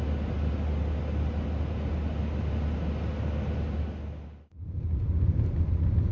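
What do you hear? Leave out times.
Steady low rumble of road noise inside a moving car.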